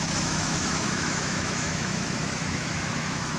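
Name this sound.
vehicle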